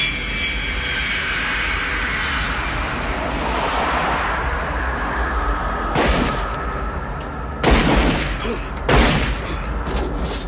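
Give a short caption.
Jet airliner passing low overhead on landing approach.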